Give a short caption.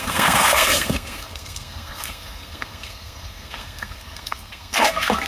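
Water splashing.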